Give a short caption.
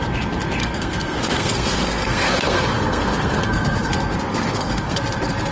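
Small birds chirping in short phrases a few times, over a steady soft crackle of a bristle brush dabbing epoxy resin into glass-fibre cloth.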